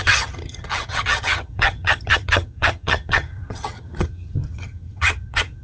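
Ink pad rubbed in short scratchy strokes along the edge of a kraft cardboard sheet, inking the edge, about three strokes a second. Two soft thumps about four seconds in.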